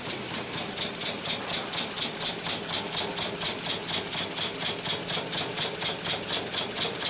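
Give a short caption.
Industrial machine working a stainless-steel sink, running steadily with a fast, even pulsing and a strong high-pitched hiss.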